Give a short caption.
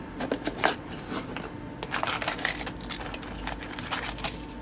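Plastic food packaging crinkling and rustling as it is handled, with scattered clicks and knocks.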